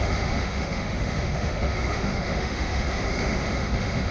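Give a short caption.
Motorcycle being ridden at steady road speed, heard from a camera on the bike: wind rush over the microphone with the engine's low drone underneath, with no gear changes or revving.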